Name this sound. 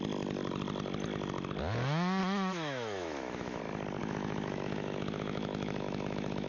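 chainsaw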